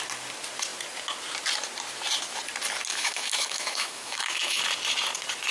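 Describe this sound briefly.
A miniature cardboard toy box being folded and pressed together by fingers: faint crinkling and scattered light clicks of thin card.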